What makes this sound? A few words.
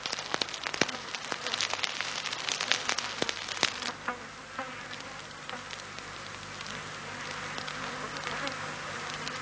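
fire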